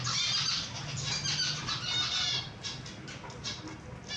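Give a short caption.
A flock of budgerigars chattering and warbling: a dense stream of quick, squeaky chirps.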